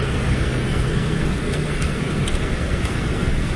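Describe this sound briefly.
Steady rumble of a moving TTC transit vehicle heard from inside, its motor and running gear giving a continuous low hum.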